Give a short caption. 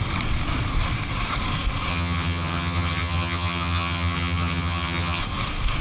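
Mountain bike rolling fast down a tarmac road: tyre rumble and wind buffeting the action camera's microphone, with small rattles and clicks from the bike.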